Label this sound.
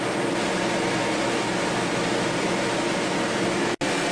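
TIG welder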